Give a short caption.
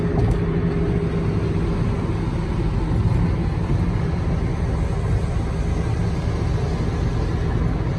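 Car interior road noise at highway speed: a steady low drone of tyres and engine.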